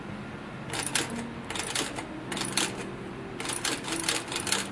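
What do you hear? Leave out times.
Industrial sewing machine stitching leather, the needle going in rapid clicking strokes. It stitches in short stop-start runs.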